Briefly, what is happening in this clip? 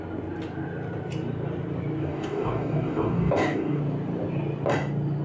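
A fork and fingers clinking against a ceramic plate while pork is torn apart: about ten sharp, irregular clinks.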